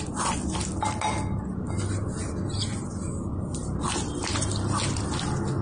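A hand mixing sliced baby corn with corn flour in a glass bowl: scattered light taps and clinks of fingers and corn pieces against the glass, the sharpest about a second in.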